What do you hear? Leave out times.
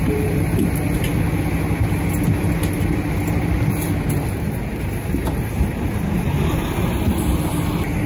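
Parked tour coach's diesel engine idling with a steady hum, with a few light knocks.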